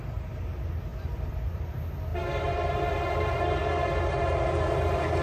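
Air horn of an approaching CSX freight locomotive sounding one long blast of about three seconds, a chord of several steady tones, starting a little over one and a half seconds in. A steady low rumble from the oncoming train runs underneath.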